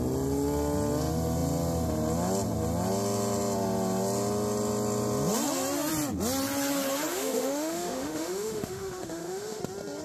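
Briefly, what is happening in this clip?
Two sport motorcycles, one a Suzuki Hayabusa with its inline-four, at a drag-race start line.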